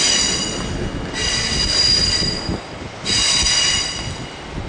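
Wheels of a passing container freight train squealing in three high-pitched bouts a second or so each, over the steady rumble of the wagons rolling by.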